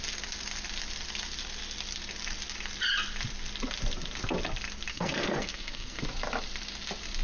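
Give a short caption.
Spinach sautéing in a frying pan with a little olive oil: a steady sizzle with crackles, and now and then a click or knock of stirring in the pan. A steady low hum runs underneath.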